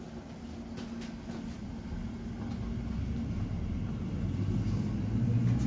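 Class 345 Elizabeth line train running through the tunnel, heard from inside the carriage: a low rumble with a steady hum that grows steadily louder, with a few faint clicks.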